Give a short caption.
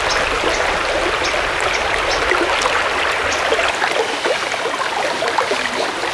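Stream water running steadily, a continuous rushing and trickling with many small splashes.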